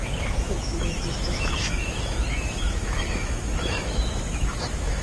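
Outdoor ambience: scattered faint bird chirps over a low steady rumble.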